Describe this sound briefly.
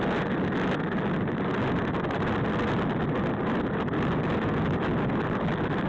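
Wind rushing over the microphone of a camera on a road bike descending a mountain pass at speed.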